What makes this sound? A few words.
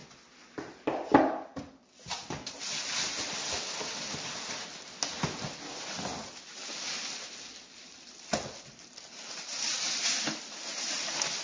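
plastic bag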